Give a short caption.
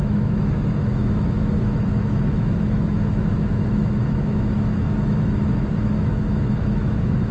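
Steady cabin noise inside an Airbus A220 on approach: the constant drone of its Pratt & Whitney PW1500G geared turbofans and the airflow past the fuselage, with a steady low hum and fainter higher tones that do not change.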